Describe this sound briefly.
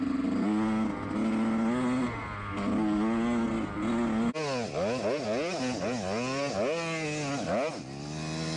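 Off-road dirt bike engines from a helmet camera: the engine revs up and down over and over.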